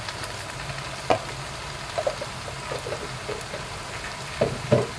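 Yellow noodles, mustard greens and meatballs frying in a wok with a steady, quiet sizzle. A few short clicks are scattered through it, two close together near the end.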